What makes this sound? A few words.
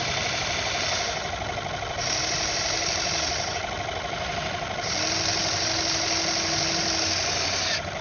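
RC excavator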